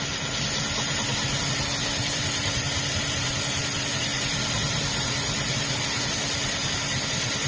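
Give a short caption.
DeWalt 20V MAX cordless drill boring a hole through wooden boards with a spade bit.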